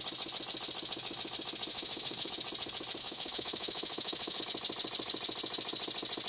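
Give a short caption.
Two-cylinder oscillating model steam engine running fast on compressed air, with air fed to one cylinder only, so that cylinder drags the other. It makes a rapid, even run of exhaust beats under a strong hiss of escaping air. The engine is running well.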